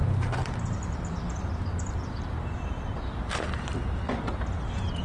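Car hood being unlatched and lifted open: a sharp click about three seconds in and a lighter one soon after, over a steady low outdoor rumble.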